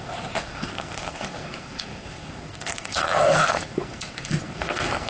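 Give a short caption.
Plastic shrink-wrap on a mediabook case being opened.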